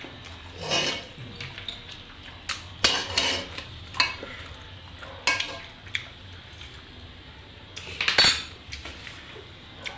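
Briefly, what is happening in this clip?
Bare hand mixing rice and chicken feet adobo in a metal bowl, with scattered clinks and scrapes against the bowl.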